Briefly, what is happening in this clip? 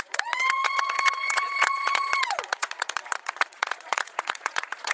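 Audience in the stands clapping and cheering.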